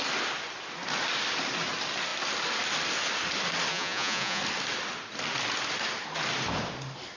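Crinkling and crackling of empty plastic bottles and crumpled plastic sheeting as a puppy scrambles and tugs among them on a concrete floor, a dense, continuous rustle.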